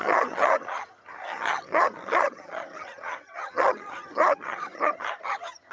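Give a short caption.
A harnessed team of sled-dog huskies barking, yelping and howling all together without pause, the excited racket of dogs lunging on the gangline before a run.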